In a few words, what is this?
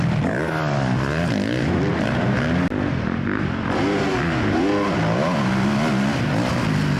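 motocross bike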